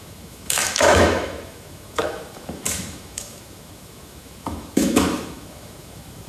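Cat raking and scratching sand with its paws in a cardboard box: four short scraping swishes, the loudest about half a second in and the last about four and a half seconds in.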